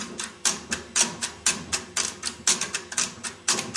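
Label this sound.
telephone exchange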